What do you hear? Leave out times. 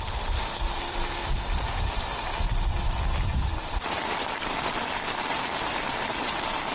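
Seafood and wine sauce boiling hard in a cast-iron skillet: a dense, steady bubbling and sizzling hiss.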